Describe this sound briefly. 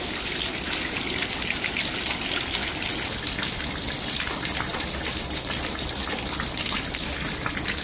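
Rainwater falling in streams and drops into a shallow muddy puddle, splashing steadily with many small drip ticks.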